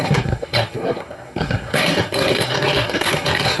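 RØDE PSA1 desk clamp's threaded metal screw being twisted up against the underside of a desk: a few separate knocks, then from about one and a half seconds in a dense, continuous rattling and scraping as the screw is turned tight.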